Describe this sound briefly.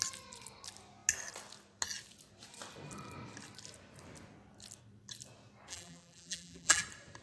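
A metal fork mashing a soft potato and cauliflower filling into a paste on a plate: wet squishing.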